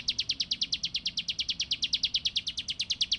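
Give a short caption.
A prinia, the 'klik-klik' or prenjak sawah of Indonesian bird-keepers, singing long, fast rattling trills of sharp clicking notes.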